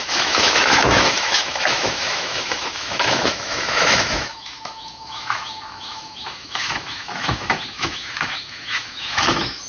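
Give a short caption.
Rustling and crackling of dry bamboo leaves and brush as a person pushes through undergrowth and handles cut bamboo poles.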